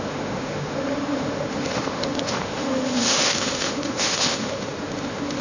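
A busy colony of African honey bees buzzing at the hive, a steady hum. A little past three seconds in come two short, loud scratchy noises about a second apart.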